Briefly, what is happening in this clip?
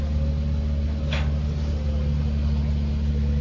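An engine running steadily with a low hum.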